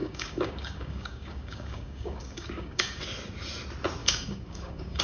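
A person quietly chewing and smacking while eating, with a few sharp clicks, the clearest about two and a half seconds in.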